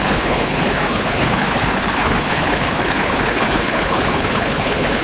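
Steady rain falling: an even, unbroken hiss with no thunderclap.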